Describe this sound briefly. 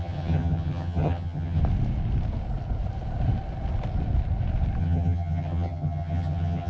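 Electric skateboard drive whining steadily, the pitch wavering up and down with speed, over the low rumble of wheels rolling on a rough dirt track and wind on the microphone.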